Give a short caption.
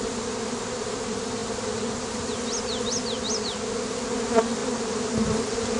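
Honeybees flying around a hive entrance, their wings making a steady, unbroken hum.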